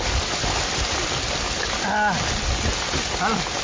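Steady rain falling on wet ground and puddles, with a person's short call about two seconds in and another brief vocal sound near the end.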